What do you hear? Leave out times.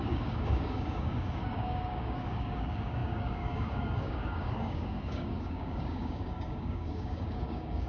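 Tohoku Shinkansen train running at speed, heard from inside the passenger cabin.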